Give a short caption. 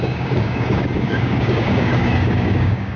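Diesel-hauled freight train passing close by, with a low locomotive engine drone and the rumble and clatter of wheels on the rails.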